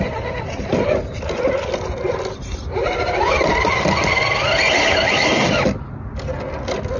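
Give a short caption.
An RC rock crawler's electric motor and geared drivetrain whining as it crawls up a rock ledge.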